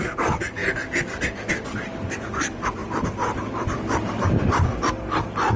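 A person panting hard in quick, rhythmic breaths while running.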